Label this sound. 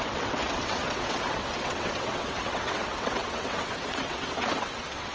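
water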